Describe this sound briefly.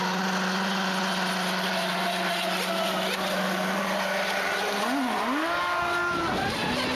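Radio-controlled model powerboat's motor running flat out on the water with a steady note.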